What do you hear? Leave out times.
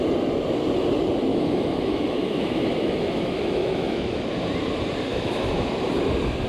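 Steady rush of ocean surf breaking and washing up the beach, mixed with wind buffeting the microphone.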